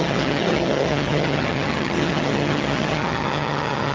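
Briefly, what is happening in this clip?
Livestock truck with a loaded sheep crate driving across a paddock: its engine running steadily under body and crate noise.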